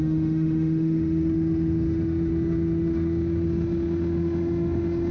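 A boat's outboard motor running steadily at one even pitch while the jon boat is under way.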